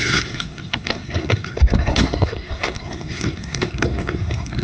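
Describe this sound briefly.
Bernese mountain dog chewing a dried tendon chew: irregular crunches and sharp cracks as it bites down.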